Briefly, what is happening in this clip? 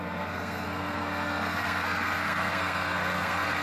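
Ford 8830 tractor's turbocharged six-cylinder diesel engine working steadily under load as it pulls a disk through sod.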